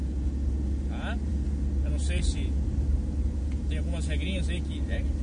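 Van running at road speed, heard from inside the cab as a steady low rumble of engine and road noise.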